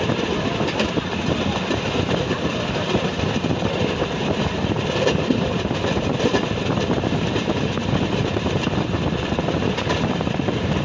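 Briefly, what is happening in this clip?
Rail vehicle running steadily along the track: a continuous rumble of wheels on rails mixed with engine drone, with no breaks or changes.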